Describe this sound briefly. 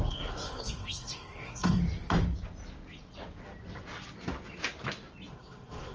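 Knocks and clinks from heavy 2 V lead-acid battery cells and their metal terminal bars being handled on a shelf.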